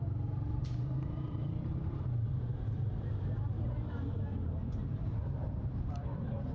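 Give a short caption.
A loud, steady low motor drone with a few faint clicks.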